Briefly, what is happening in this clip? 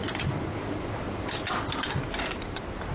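A few light clicks and knocks.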